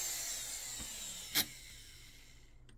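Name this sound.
rotary tool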